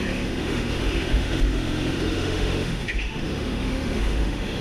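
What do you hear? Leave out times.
Go-kart engine heard from a camera mounted on the kart, its pitch repeatedly rising and falling as the kart accelerates and lifts off around the track.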